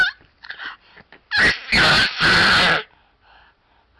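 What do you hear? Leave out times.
Baby shrieking with excitement.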